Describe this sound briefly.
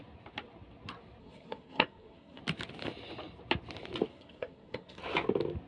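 Small wooden blocks and the wooden shape-sorter cube being handled.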